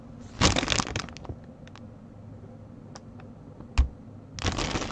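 Crinkly packaging of a cross stitch kit being handled, in two short bursts about a second in and near the end, with a single sharp click between them.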